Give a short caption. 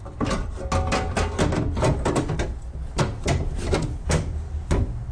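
Sheet-metal cover of a box on a vehicle transporter's bed being handled: a quick string of metal clicks and knocks.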